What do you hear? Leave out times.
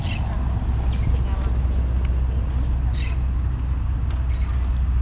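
City street ambience: a steady low traffic rumble.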